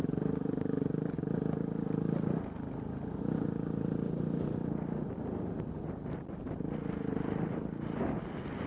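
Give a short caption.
Off-road vehicle engine running while driving over rock.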